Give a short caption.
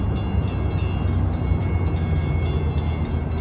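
Low, steady rumble of a train approaching the station.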